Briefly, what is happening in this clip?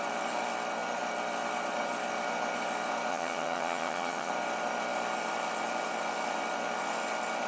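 Grizzly wood lathe running steadily while a gouge cuts the outside of a spinning walnut bowl blank. The motor's steady whine sits under a rough, flickering hiss from the cut.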